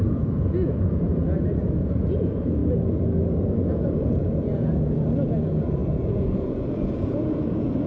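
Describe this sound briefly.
Steady wind rumble on the microphone of a camera carried high up on a Mondial Turbine fairground ride, with indistinct riders' voices throughout.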